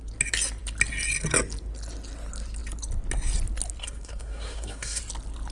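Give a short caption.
Close-miked chewing of spicy instant noodles, with a metal fork clicking and scraping on the plate at irregular intervals.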